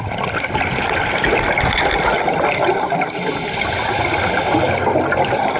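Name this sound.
diver bubbles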